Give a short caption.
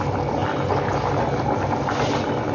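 Rice in fish stock at a rolling boil in a wide pan, bubbling and popping steadily: the rice has come back to the boil.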